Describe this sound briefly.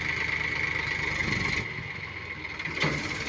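Eicher 480 tractor's diesel engine running steadily with a constant high whine while its hydraulic tipping trolley dumps a load of soil.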